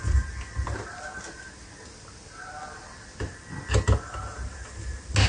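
Small Phillips screwdriver turning screws into a laptop's bottom cover: faint scraping and soft taps, a couple of sharp clicks about three and a half seconds in and a louder click near the end.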